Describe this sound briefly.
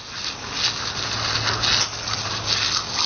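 Garden hose spray hissing and splashing against a dog as it snaps at the jet.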